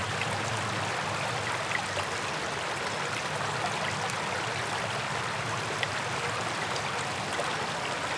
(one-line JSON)
{"title": "Walking Holme Digley Beck", "date": "2011-04-19 03:45:00", "description": "Beautiful wooded part of the river. Some kids playing in the background.", "latitude": "53.56", "longitude": "-1.83", "altitude": "219", "timezone": "Europe/London"}